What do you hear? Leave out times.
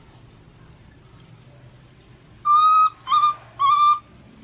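A baby monkey giving short, high, thin cries in three bursts of three or four calls. The last cry of each burst drops in pitch. These are the distress calls of a frightened infant monkey being bathed.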